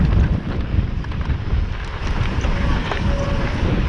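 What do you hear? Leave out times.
Wind buffeting the microphone and mountain-bike tyres rumbling and rattling over a rocky trail, with scattered knocks.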